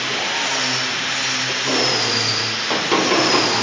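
Workshop machinery noise: a steady low hum with a high, slightly wavering whine from a handheld power tool working on the car's bare metal body.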